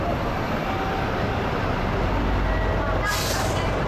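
Steady city street traffic noise, a low rumble of cars on a wide road, with one short hiss a little over three seconds in.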